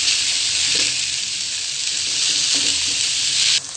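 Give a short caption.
Boiled mash daal (split urad lentils) frying in a masala of oil, onion, tomato and capsicum in a karahi, sizzling steadily while it is stirred with a silicone spatula.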